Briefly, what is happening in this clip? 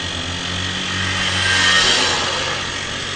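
Small dirt bike engine running while riding, heard from on board.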